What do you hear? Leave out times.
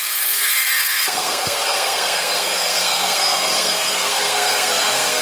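Yeedi Cube robot vacuum running as it drives over a tile floor: a steady motor whine with brush and wheel noise.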